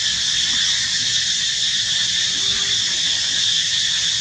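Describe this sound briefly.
Steady insect chorus: a dense, high, even drone with no breaks or changes.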